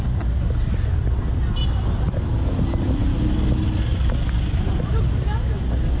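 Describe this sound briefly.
Steady low rumble of a vehicle driving slowly, engine and road noise with some wind on the microphone.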